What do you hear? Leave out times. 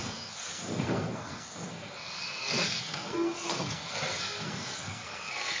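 Electric 2wd stock-class RC buggies racing on the track, their motors whining and sweeping up and down in pitch as they accelerate and brake. A few short beeps cut in now and then.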